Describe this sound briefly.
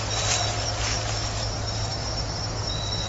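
Insects trilling steadily and high-pitched in woodland.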